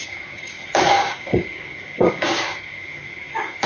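A handful of sharp clinks against an enamel soup pot: a metal spoon striking the pot as vermicelli is stirred into the soup, along with the glass bowl being knocked on the rim as the vermicelli is tipped in. The clinks come unevenly, about six in all.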